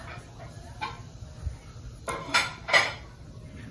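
Graphite pencil scratching across drawing paper in a few short strokes as ellipses are sketched freehand, the two strongest strokes coming close together in the second half.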